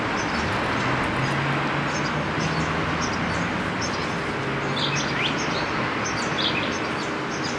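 Steady outdoor ambient noise with small birds chirping, the chirps growing more frequent in the second half, over a faint low drone. It cuts off suddenly at the end.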